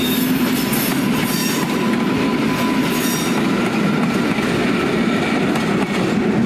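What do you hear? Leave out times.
Electric multiple unit passing close by, a steady rumble of wheels on rail with scattered clicks over the rail joints and faint squealing tones from the wheels.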